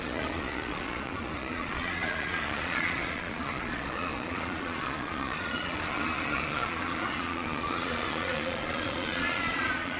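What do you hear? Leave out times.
Steady din of a large pig barn.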